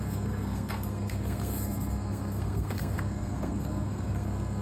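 A handful of light taps and rubs of fingers and palms on the aluminium lid of a 14-inch MacBook Pro as the closed laptop is handled and turned, over a steady low hum.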